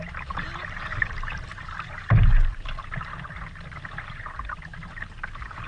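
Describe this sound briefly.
Kayak being paddled: water splashing and trickling off the double-bladed paddle with each stroke and lapping at the plastic hull.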